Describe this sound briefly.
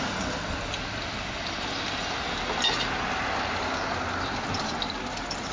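Egg-dipped bread frying in hot oil in a pan, a steady sizzle that swells and eases a few times, over a low steady hum. A few sharp clicks stand out.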